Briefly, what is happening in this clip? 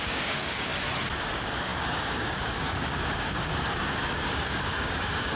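Heavy monsoon rain pouring down in a steady rush.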